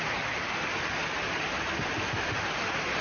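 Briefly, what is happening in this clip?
Steady rain falling on a tin roof, an even hiss.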